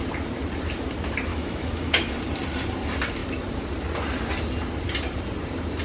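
Corn tortilla frying in a small pan of hot oil into a taco shell, the oil crackling and popping irregularly, with a sharper pop about two seconds in, over a low steady hum.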